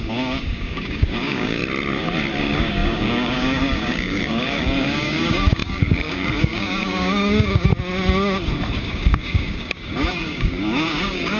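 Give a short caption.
Motocross bike's engine heard on board at race pace, revving up and dropping back over and over, with wind rumbling on the microphone.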